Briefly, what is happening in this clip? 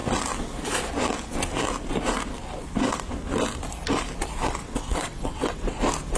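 A person biting and chewing blocks of packed green matcha shaved ice: a dense, continuous run of crisp crunches and crackles.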